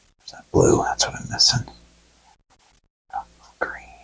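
A man's brief muttered, half-whispered words about a second in, with a sharp hiss among them, then two faint clicks near the end.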